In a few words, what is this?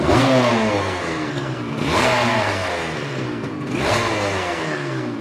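motorcycle engine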